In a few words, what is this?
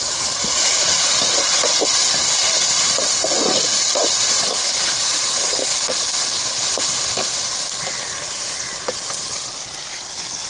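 frying food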